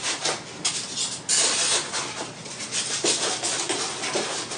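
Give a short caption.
Foam sheets and a plastic-wrapped item rubbing and scraping against cardboard as they are fitted into a long box.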